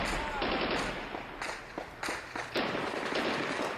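Automatic gunfire: several short bursts of rapid shots, one after another.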